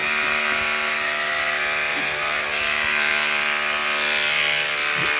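Corded electric hair clippers running with a steady electric buzz.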